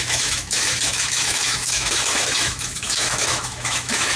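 Plastic wrapper of an Oreo cookie package crinkling in irregular crackles as it is opened and handled.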